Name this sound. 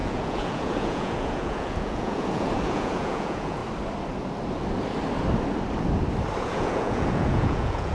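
ocean waves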